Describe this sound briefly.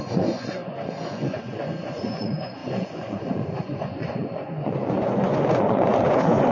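Passenger cars of a train rolling along the rails at speed, heard from an open window: a steady rush of wheel, rail and wind noise.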